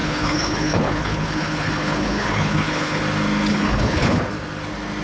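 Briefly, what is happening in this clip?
Wood-Mizer LT70 sawmill's Yanmar diesel engine running steadily while the mill's hydraulics clamp and turn the log.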